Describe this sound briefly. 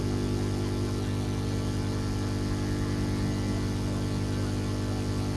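Steady electrical mains hum with a faint hiss underneath, unchanging throughout.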